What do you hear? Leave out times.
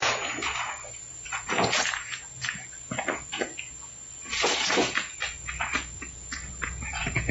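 Java macaques grooming a person's hair and face right beside the microphone.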